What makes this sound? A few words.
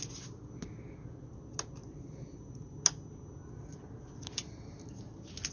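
switch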